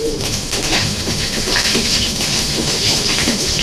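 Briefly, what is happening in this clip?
Dried red chillies and bay leaves sizzling in hot oil in a kadai, a steady high hiss with small crackles, while a spatula stirs and scrapes the pan now and then.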